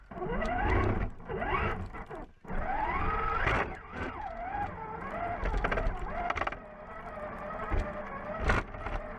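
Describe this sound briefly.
Electric motor of a radio-controlled truck whining as it drives through fresh snow.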